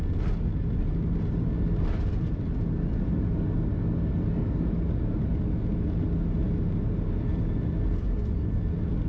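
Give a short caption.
Cabin noise of an Airbus A330-200 in flight: a loud, steady drone of engines and airflow heard from inside the passenger cabin, with a faint steady high whine.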